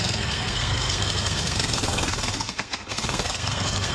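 Hitachi electric jackhammer running and hammering with a rapid, steady knocking over a faint motor whine, dipping briefly about three seconds in. The strong knocking shows the rebuilt hammer now strikes properly, after its piston had stuck in the barrel and left it too weak to knock.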